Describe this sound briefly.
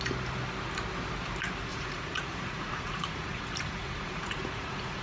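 A person quietly chewing and tasting a mouthful of sauce, with faint wet mouth clicks scattered through.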